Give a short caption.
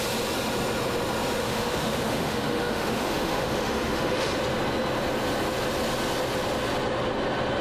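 Soviet 2TE10U twin-section diesel locomotive running, its diesel engine humming steadily.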